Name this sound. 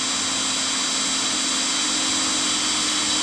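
cordless drill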